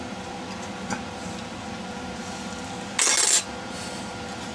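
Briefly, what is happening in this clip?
A steady hum.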